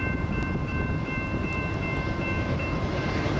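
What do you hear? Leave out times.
BNSF diesel locomotive horn sounding the grade-crossing signal as the freight approaches: four blasts, the third short, over the steady ringing of the crossing bell.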